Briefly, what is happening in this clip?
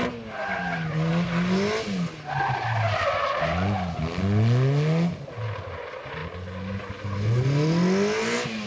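Raw Striker kit car's engine revving up and dropping back over and over as the car accelerates, brakes and changes direction in quick succession, with tyres skidding and squealing on the tarmac through the tight turns.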